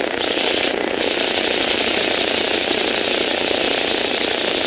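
Small Tomy Aero Spider electric motors running a Lego Technic four-wheel-drive model's plastic gear trains and chain drive: a steady whirring, rattling gear noise. It briefly gets higher and a little louder about half a second in.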